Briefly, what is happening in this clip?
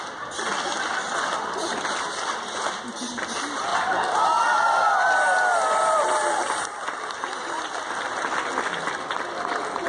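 A theatre audience clapping and cheering, with talk mixed in.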